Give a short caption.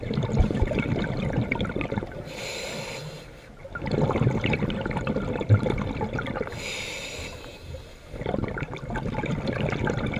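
A scuba diver breathing through a regulator underwater.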